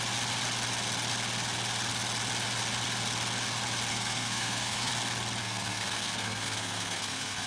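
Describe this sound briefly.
Continental IV-1430 inverted V-12 aircraft engine running on its test stand.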